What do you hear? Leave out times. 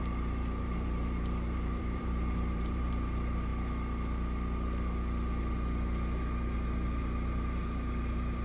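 Steady mechanical hum like a motor or engine running at idle, with a steady whine above it and no change in speed.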